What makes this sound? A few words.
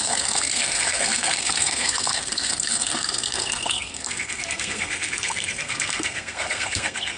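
water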